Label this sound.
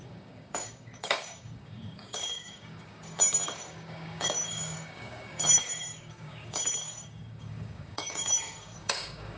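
bell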